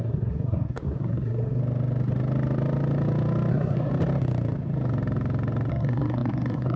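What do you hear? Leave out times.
Royal Enfield Classic 350's single-cylinder engine running under way.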